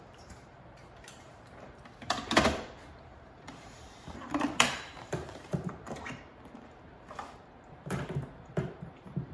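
Knocks and clicks of hard plastic being handled as a reptile fogger is put together: its water bottle capped and set upside down on the base, and the mist hose fitted. The loudest knocks come about two and four seconds in, with a cluster of smaller clicks near the end.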